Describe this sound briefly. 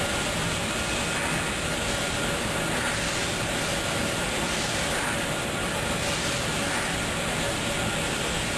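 Automatic through-hole component insertion machine running.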